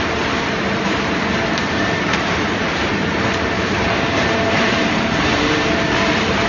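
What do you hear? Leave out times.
Fully automatic horizontal hydraulic baler running: a loud, steady mechanical din from its motor and hydraulic pump.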